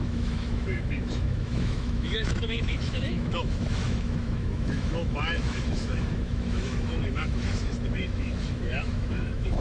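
Motorboat engine running steadily at cruising speed, a constant low drone, with wind buffeting the microphone and water rushing along the hull.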